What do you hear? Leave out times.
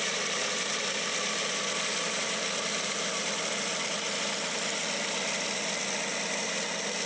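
ASP 400 five-cylinder radial engine of a giant-scale RC P-47 running loud and steady through the take-off run.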